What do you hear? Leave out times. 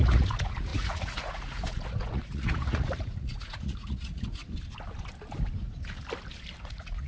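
Wet mud and water sloshing and squelching in irregular bursts.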